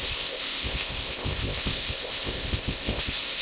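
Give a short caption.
BOPP adhesive tape slitting and rewinding machine running at speed.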